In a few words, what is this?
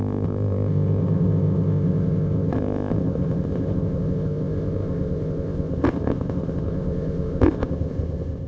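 motorcycle engine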